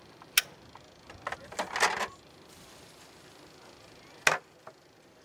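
A few sharp knocks and clicks of things being handled and stowed in a cockpit's center console: one just under half a second in, a short cluster about one and a half seconds in, and a single sharp knock near the end.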